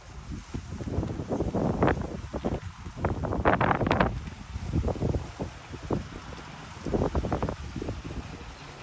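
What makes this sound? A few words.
car engine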